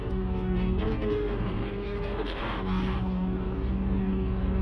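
Excavator's diesel engine and hydraulics running, heard from inside the cab, the engine note shifting a few times under hydraulic load as the bucket tips asphalt into a paver hopper and lifts away.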